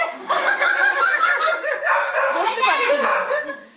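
Several people talking over one another, with laughter mixed in.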